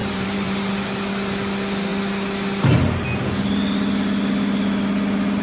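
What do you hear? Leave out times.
Injection moulding machine running, its hydraulic drive giving a steady hum.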